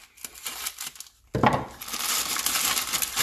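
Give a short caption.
Packaging of body-lift spacers crinkling and tearing as it is opened by hand.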